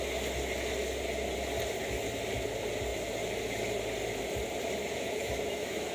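Steady roar of a gas wok burner running high, with oil sizzling and bubbling in the wok as a batch deep-fries.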